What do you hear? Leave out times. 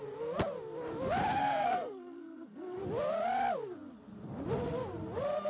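FPV quadcopter's motors and propellers whining, heard from the onboard camera, the pitch rising and falling in repeated throttle bursts with short dips between them.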